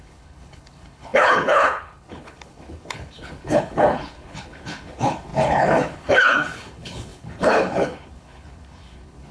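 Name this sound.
dog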